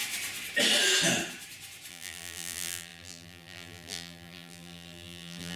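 Paintbrush scrubbing thinned paint onto a canvas in quick rhythmic strokes, broken about half a second in by a loud cough; after that only faint, occasional brushing.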